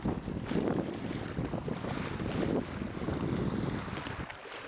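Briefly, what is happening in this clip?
Wind buffeting the microphone over choppy lake water splashing against a stone seawall and rocks.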